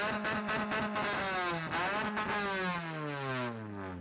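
Car engine revved hard in a rev battle. It is held at high revs with short stutters and dips, loud enough that a sound meter at the exhaust reads over 120 dB, then let fall back to idle near the end.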